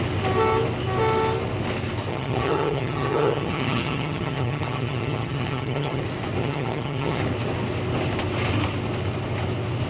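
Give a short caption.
Diesel locomotive's horn blowing close by over the steady rumble of the running train.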